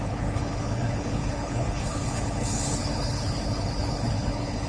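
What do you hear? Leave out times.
Island Line Class 484 electric train standing at the platform, its equipment giving a steady low hum.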